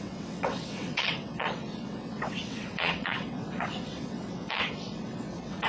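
Chalk tapping and scratching on a blackboard as arrows and letters are drawn: about nine short, sharp strokes at an uneven pace. A faint steady hum sits underneath.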